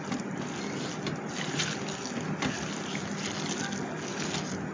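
A hand mixing and kneading raw chicken mince with chopped onion, tomato and spices in a plastic bowl: steady squishing with small irregular peaks.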